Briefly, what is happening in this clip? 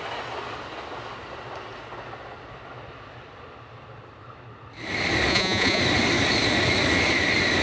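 Passing trains: a JR limited express on the Tokaido Main Line swells and fades in the distance.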